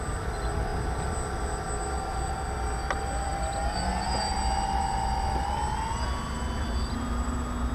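Motors of a radio-controlled scale model Short S.23 Empire flying boat whining on the water, their pitch rising from about four to six and a half seconds in as the throttle opens for the take-off run. A single sharp click about three seconds in, over a low rumble.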